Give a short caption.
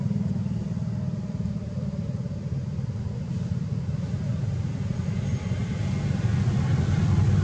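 Steady rumble of motor traffic running nearby.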